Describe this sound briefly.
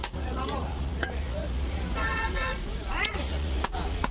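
A butcher's cleaver chopping goat meat, about eight irregular sharp strikes.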